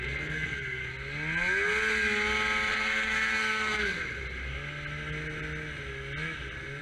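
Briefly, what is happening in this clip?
Polaris IQ 600 snowmobile's two-stroke twin engine through an aftermarket MBRP exhaust, revving up under throttle while riding.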